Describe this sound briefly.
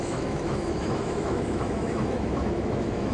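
Nickel Plate Road 765, a Lima-built 2-8-4 Berkshire steam locomotive, blowing its multi-note chime whistle in three long blasts as it passes.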